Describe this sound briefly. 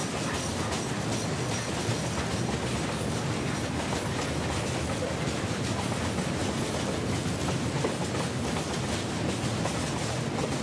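Open freight wagons of a train rolling past close by, their wheels clattering steadily on the rails.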